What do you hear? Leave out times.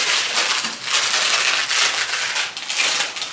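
Five-week-old puppies scuffling and scratching about on fabric bedding and pads as they play.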